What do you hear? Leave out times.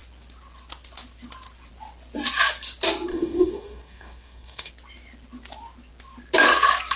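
Wooden spoon scraping and tapping in a frying pan as cooked ground meat is scooped out and dropped into a glass baking dish.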